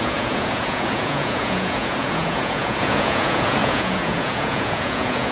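Waterfall rushing: a steady, unbroken roar of water falling onto the rocks.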